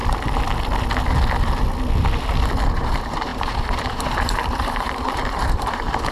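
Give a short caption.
Mountain bike rolling over a loose gravel track: tyres crunching on stones and the bike rattling, under a heavy low rumble of wind on the microphone.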